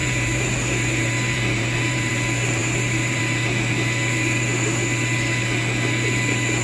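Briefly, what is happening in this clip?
Longer Ray 5 10 W diode laser engraver running during an engraving job: a steady hum and hiss from its fan and air assist.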